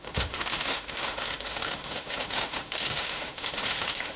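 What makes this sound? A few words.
plastic bag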